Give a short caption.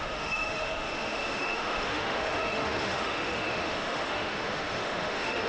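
Boeing 737-800's CFM56 jet engines running through landing and rollout: a steady rush with a high whine.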